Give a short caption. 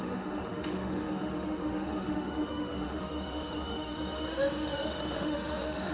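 Align power feed motor driving the Bridgeport milling machine's X-axis table, over a steady hum.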